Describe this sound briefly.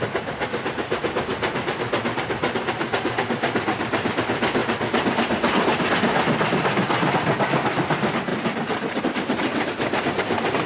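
ALCO 2-8-0 Consolidation steam locomotive pulling a freight train.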